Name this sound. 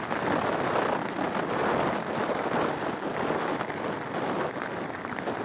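wind noise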